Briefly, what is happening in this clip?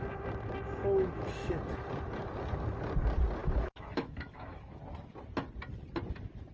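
Wind and water rushing past a fast-moving rigid inflatable boat.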